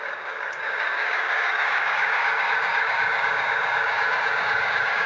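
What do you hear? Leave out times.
O gauge MTH Centipede diesel locomotive set running along three-rail track.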